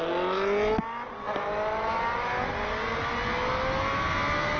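Suzuki Hayabusa's inline-four engine accelerating, its pitch rising under throttle, with a quick click and brief dip about a second in as it shifts up through the quickshifter, then pulling again with a slowly rising pitch, over wind rush.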